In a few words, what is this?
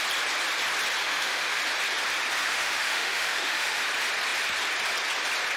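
applause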